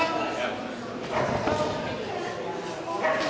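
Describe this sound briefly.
Dog barking repeatedly while running an agility course, mixed with a handler's calls.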